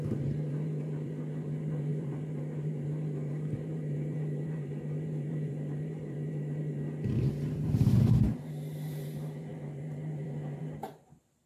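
Candy washing machine's drum motor running with a steady hum as the drum turns the load in soapy water during the main wash. There is a brief, louder surge of noise about six and a half seconds in, and the sound cuts off suddenly near the end.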